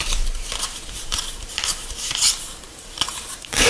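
Baseball trading cards being thumbed through by hand: a scatter of faint, irregular swishes and flicks as each card slides off the stack.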